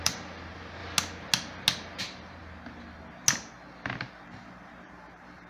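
Small hammer tapping a knife blade wedged into the seam of a pedestal fan's motor housing, to split the housing open: about nine sharp, separate taps at an uneven pace, the loudest a little over three seconds in, ending with a quick double tap.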